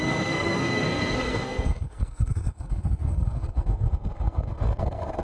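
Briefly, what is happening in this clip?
Rhaetian Railway train pulling out of a station, heard from an open window: steady rumble of wheels and running gear.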